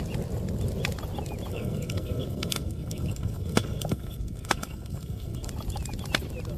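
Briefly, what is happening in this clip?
A small brush fire of dry sticks crackling.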